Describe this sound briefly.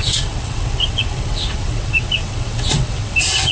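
Chicks peeping faintly from under a brooding bantam hen: short high peeps, often in quick pairs, scattered through. A few brief scratchy rustles.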